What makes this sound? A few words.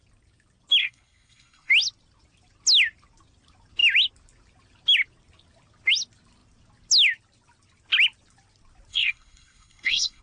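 cardinal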